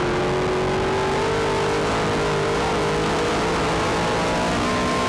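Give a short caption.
A dirt modified race car's V8 engine running hard at speed, heard very loud from inside the cockpit. The engine note rises and falls a little as the car goes around the track.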